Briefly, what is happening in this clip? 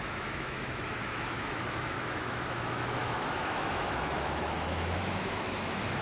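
Boeing 777-300ER's GE90 jet engines running at low power.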